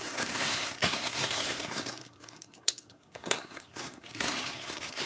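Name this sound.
plastic bag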